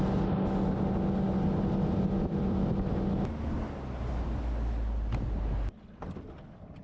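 Boat outboard motor running underway, with wind and water rushing past. The note drops lower about halfway through, and the engine sound cuts off abruptly about six seconds in, leaving a softer wind and water hiss.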